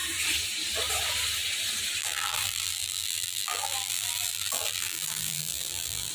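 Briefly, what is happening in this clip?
Chicken pieces sizzling as they fry in masala paste in a steel kadhai.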